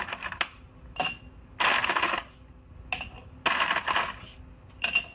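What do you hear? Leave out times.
A dog licking and biting at ice cubes in a plastic freezer basket, the ice clattering and crunching in about five bursts with sharp clinks between them.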